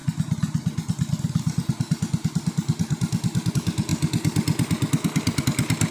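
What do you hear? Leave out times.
Engine of a small motorised wooden boat running steadily with an even, rapid pulse.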